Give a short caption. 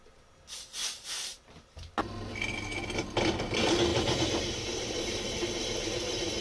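Clarke Metalworker bench drill press running and drilling through a steel plate, the motor humming steadily.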